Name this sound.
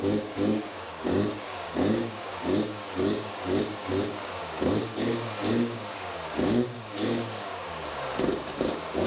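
dirt bike engine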